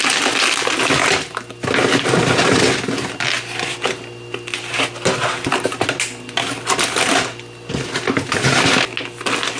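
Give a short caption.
Groceries and their plastic packaging being handled on a wooden board, with short rustles and knocks.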